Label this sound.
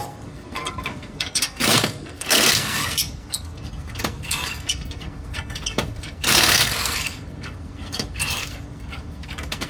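impact wrench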